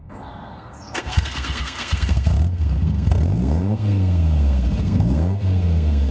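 Peugeot 205's 1.6 XU5 four-cylinder engine on four individual motorbike carburettors, heard at its sporty aftermarket exhaust tailpipe. It is loud and noisy, with a sudden rise in noise about a second in, then the revs rising and falling back a couple of times.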